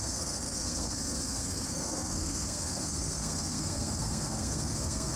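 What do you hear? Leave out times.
Steady, high-pitched chorus of crickets, continuous and unbroken, over a low outdoor rumble.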